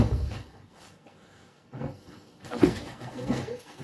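Kitchen cupboard opened and closed while someone searches through it for a tin: three sharp knocks, one at the start, one near three seconds and one near the end.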